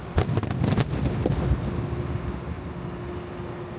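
Aerial firework shells from a wide starmine barrage bursting: a sharp bang about half a second in, then a quick run of bangs over the next second, with a rumble that dies away.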